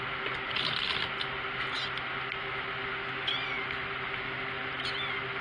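Four-week-old kittens giving faint, short, high mews over a steady low hum, with a burst of rustling about half a second in and a sharp tap near the end.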